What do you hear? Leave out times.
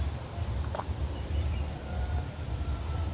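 Outdoor ambience.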